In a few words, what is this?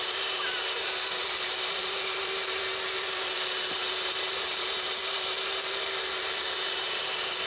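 electric motor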